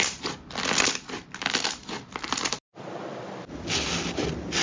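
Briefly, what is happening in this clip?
Hands squeezing slime and squishy stress balls.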